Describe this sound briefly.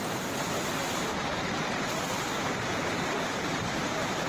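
Fast-flowing floodwater rushing and churning over the edge of a road, a steady, even rush of water.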